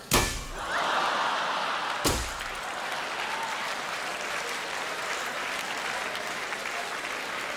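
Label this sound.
toy car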